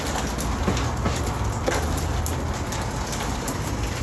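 Steady rain falling, an even hiss with scattered drips and ticks.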